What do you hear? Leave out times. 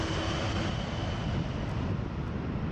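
Four-engine Airbus A340 jet airliner passing low overhead on final approach with its landing gear down: a steady jet engine roar carrying a whine.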